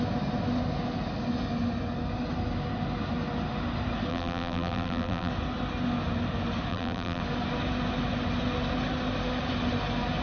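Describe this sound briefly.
New Holland 2100 self-propelled forage harvester running steadily while chopping corn for silage: a constant machine hum with a higher tone above it, over an even rumbling noise.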